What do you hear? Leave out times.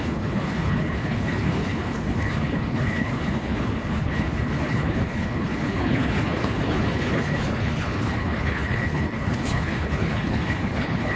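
Shinkansen bullet train running at speed, heard from inside the passenger cabin: a steady, mostly low running noise.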